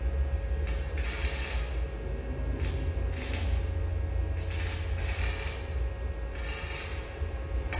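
Electric arc welding on a steel tube frame: the arc crackles and sizzles in a run of short bursts, about one a second, over a steady low rumble.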